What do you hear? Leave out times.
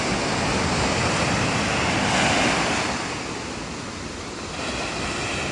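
Ocean surf breaking and washing up the beach, with wind rumbling on the microphone.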